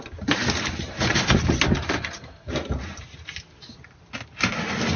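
Cardboard box being opened by hand: packing tape pulled and cardboard flaps rustling and scraping in irregular bursts, with a brief lull about three and a half seconds in.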